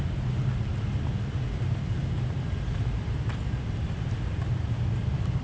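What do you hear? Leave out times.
Steady low rumble of travel in a moving road vehicle, with wind on the microphone.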